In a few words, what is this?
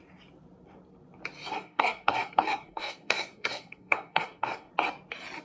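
spoon and bowl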